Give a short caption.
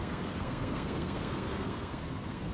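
Ocean surf breaking and washing up a sandy beach: a steady rushing wash of water.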